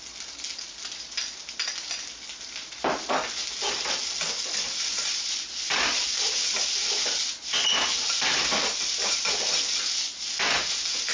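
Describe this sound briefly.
Egg fried rice sizzling in a wok, with a metal ladle scraping and knocking against the pan now and then.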